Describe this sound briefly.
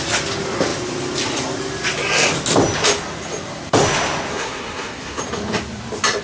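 A scattered series of knocks and clicks over a steady mechanical hum.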